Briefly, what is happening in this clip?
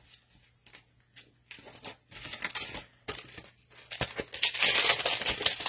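A crafting stencil being picked out and handled.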